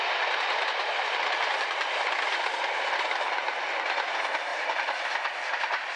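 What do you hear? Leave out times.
Diesel-hauled passenger train of Pullman coaches running past close by, its wheels running on the rails.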